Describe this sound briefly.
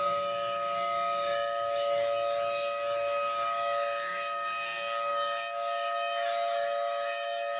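Federal Signal Thunderbolt 1000T civil defense siren sounding the steady Alert signal.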